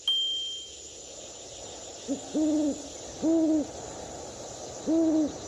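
Owl hooting: a short hoot, then about four drawn-out low hoots, over a steady hiss of night ambience.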